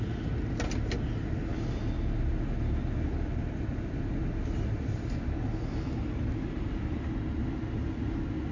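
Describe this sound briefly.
GMC Yukon's V8 engine idling, heard from inside the cab as a steady low hum.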